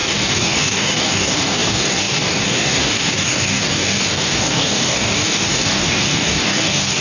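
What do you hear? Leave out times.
Dust extraction plant running, its extraction fan giving a loud, steady rushing noise with a faint low hum underneath.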